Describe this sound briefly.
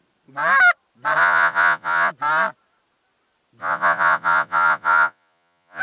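Canada goose honks.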